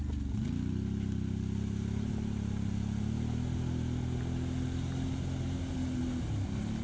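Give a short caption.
ATV engine revving hard, its pitch rising and falling again and again as the throttle is worked.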